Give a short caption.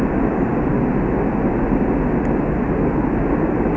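Steady low hiss of room noise, with a couple of faint light ticks from metal knitting needles as stitches are knitted.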